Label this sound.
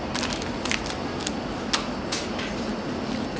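cat claws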